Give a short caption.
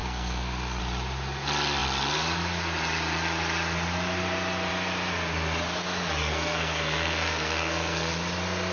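Compact diesel tractor engine idling steadily.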